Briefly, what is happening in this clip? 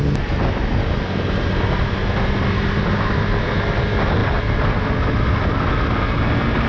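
AKT CR4 162's single-cylinder engine running as the motorcycle is ridden, its pitch rising and falling with the throttle, with wind rushing over the microphone.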